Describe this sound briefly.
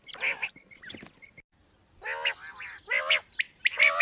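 Quail (batair) calling over and over in short, sharp calls.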